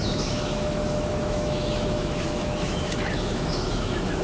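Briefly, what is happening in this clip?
Water sloshing and splashing as someone wades through a shallow muddy pond.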